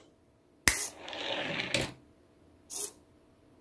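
A single finger snap a little under a second in, then a brief mechanical whir and rattle as the micro servo swings the gate up and the toy car runs down the plastic track, ending in a click at about two seconds. There is another short, fainter rattle about three seconds in.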